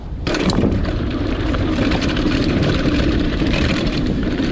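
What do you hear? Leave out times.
Riding noise of a hardtail mountain bike descending a rough dirt trail: a continuous rush of wind on the camera mic and tyres on dirt, with knocks and clatter from the bike over bumps.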